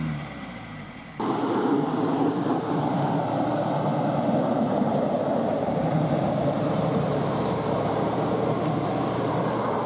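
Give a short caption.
GAZ Sobol 4x4 van working its way through deep mud on its front winch cable, engine running steadily under load.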